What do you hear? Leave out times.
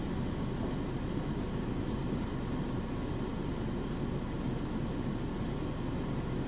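Interior running sound of a Nissan Diesel KC-UA460HSN one-step city bus with a Fuji Heavy Industries 7E body: a steady diesel engine hum and road noise.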